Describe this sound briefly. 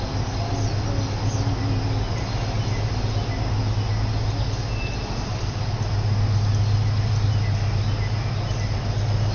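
Outdoor background: a steady low hum.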